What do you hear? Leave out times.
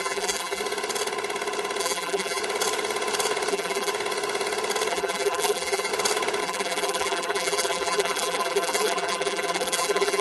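Film projector running: a faint, steady motor hum with a light, regular mechanical clatter.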